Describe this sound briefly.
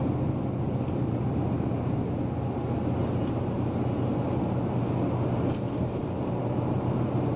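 Steady road and engine noise of a moving car, heard from inside the car: a constant low drone with tyre rumble.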